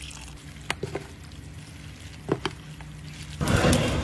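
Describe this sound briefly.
Tortillas and meat sizzling on a hot flat-top griddle over charcoal.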